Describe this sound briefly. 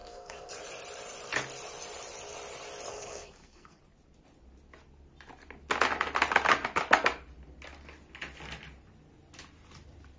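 Toy sink's battery water pump humming while water runs from its plastic faucet into the basin, with occasional clicks and taps as toy food and ducks are handled.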